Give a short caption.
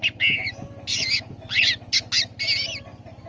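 Long-tailed shrike (cendet) calling.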